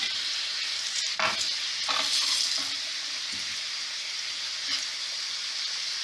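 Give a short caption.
Corn-flour-coated sweet potato slices sizzling steadily in hot oil in a frying pan, with a slotted spatula knocking and scraping against the pan now and then as the slices are moved and lifted.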